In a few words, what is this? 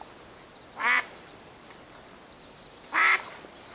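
duck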